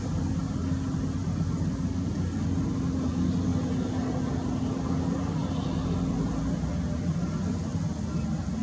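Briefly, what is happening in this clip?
Heavy diesel engines of a Hitachi ZW310 wheel loader and a dump truck running steadily at work, a low, even engine hum.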